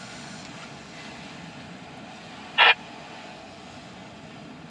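Double-stack intermodal freight train rolling steadily past, a continuous rumble of wheels on rail heard from inside a car. About three seconds in there is one short, loud burst from the railroad scanner radio.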